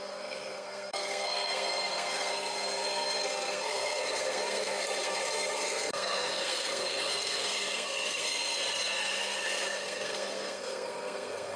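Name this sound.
band saw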